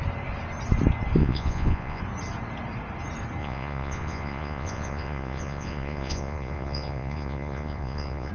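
Songbirds chirping in a run of short, high notes that fall in pitch, over a steady low rumble on the body-worn camera's microphone. A few dull thumps come about a second in.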